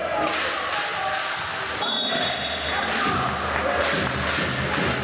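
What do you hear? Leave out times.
Live indoor basketball game sounds: a basketball bouncing and other sharp knocks on a hardwood court amid the chatter of spectators and players' voices in the hall.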